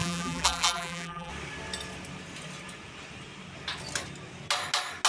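Sharp metal-on-metal clinks on stainless-steel tube and sheet, as parts of a steel gate are handled and set up for welding: one about half a second in, then a quick run of about five near the end, over a low steady hum.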